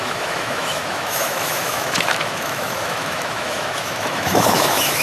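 Steady rush of a shallow river flowing over gravel, with a single sharp click about one and a half seconds in and a brief louder sound near the end.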